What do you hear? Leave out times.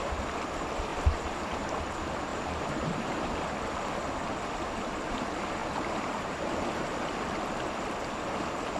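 Flowing river water running steadily, with a few soft knocks now and then.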